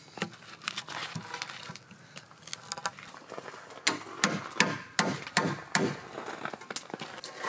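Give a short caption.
Steel wood chisel cutting a notch in a log, crackling and splitting wood fibres as it is pushed through.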